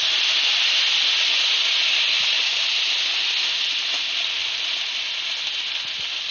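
Thin tomato rava dosa batter sizzling on a well-heated iron dosa griddle (tawa): a steady hiss that fades slowly as the batter sets.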